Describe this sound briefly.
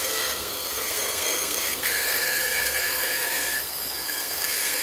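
Continuous rasping of abrasive work on metal, such as grinding or filing a truck chassis part.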